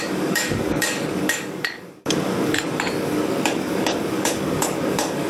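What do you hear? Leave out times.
Hand hammer striking red-hot steel on a steel anvil as a kukri blade is rough-forged from an old farrier's rasp.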